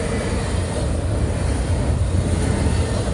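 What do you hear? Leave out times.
CSX double-stack intermodal container train rolling past at speed: a loud, steady rumble and rattle of the well cars' wheels on the rails.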